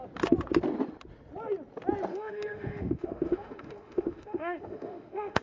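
Men shouting, words unclear, with scattered gunshots: a cluster of sharp cracks about half a second to a second in, and another single crack near the end.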